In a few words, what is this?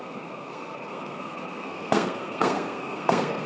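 train wheels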